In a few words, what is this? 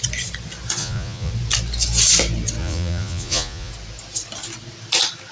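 booster pack wrapper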